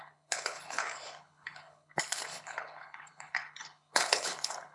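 Two wooden spoons tossing a salad of boiled chickpeas, kidney beans and shredded cabbage in a steel platter: irregular bursts of wet rustling and clicking as the beans are turned over.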